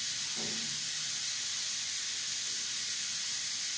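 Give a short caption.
Steady high hiss of corona discharge from the ion lifter's high-voltage wire, run at about 110,000 volts, as the lifter lifts off.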